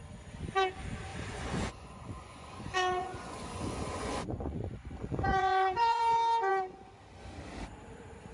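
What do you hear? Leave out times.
Passing trains sounding two-tone horns in a rapid succession of short clips.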